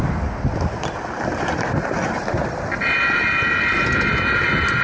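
A car rumbling over the grade crossing with some wind on the microphone, then about three seconds in the railroad crossing's warning bell starts ringing, a steady high ringing that signals an approaching train.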